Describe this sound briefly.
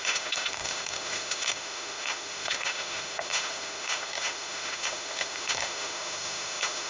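Small clicks, snips and crackles of hand tools and fingers cutting and stripping the outer sheath of a thin multi-wire FPV camera cable.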